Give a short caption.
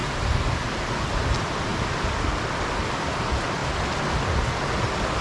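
River running: a steady, even rush of water.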